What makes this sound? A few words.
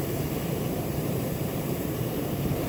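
balloon burner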